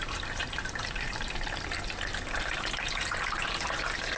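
Water pouring from a plastic watering can into the plastic water tank of a Norwood sawmill, a faint trickle and splash as the tank is topped off.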